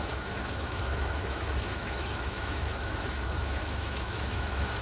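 Unniyappam batter balls deep-frying in hot oil in a multi-cavity unniyappam pan, a steady fine crackling sizzle, as they cook through to golden brown on both sides.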